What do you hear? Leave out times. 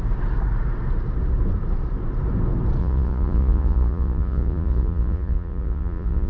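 Car driving along a road, heard from on board: a steady low rumble of tyre and engine noise.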